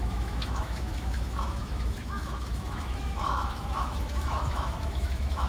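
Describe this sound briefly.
Water trickling and dripping into a pond, with irregular small splashes over a steady low rumble.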